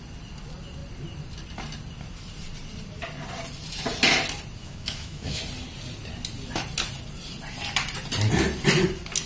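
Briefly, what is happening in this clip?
Scattered clicks, taps and light knocks of hands fitting a cord and its small plastic clips onto a wooden-framed, wire-barred racing-pigeon cage.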